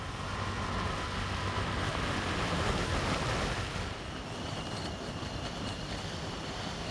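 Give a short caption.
Motor scooter riding along a road.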